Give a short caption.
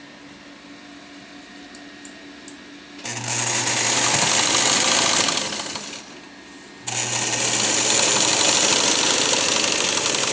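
Vigorelli Robot electric sewing machine sewing a stitch on fabric in two runs.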